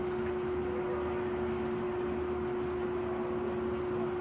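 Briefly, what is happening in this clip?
Circle sawmill running idle between cuts: the blade and its drive give a steady, even hum with no change in pitch.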